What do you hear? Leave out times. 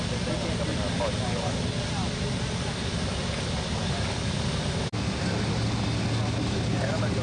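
Republic Seabee amphibians' single pusher piston engines running as the planes taxi on the water, a steady low rumble, with scattered voices over it.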